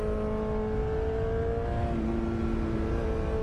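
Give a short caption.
BMW S1000RR's inline-four engine under way, its pitch rising and falling with the throttle and dropping sharply a few times at gear changes, over steady wind rush.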